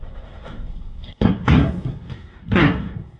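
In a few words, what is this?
power drill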